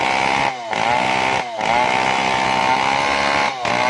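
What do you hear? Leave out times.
New West 070 two-stroke chainsaw with a 36-inch Stihl bar, running under full load as it rips a coconut log lengthwise.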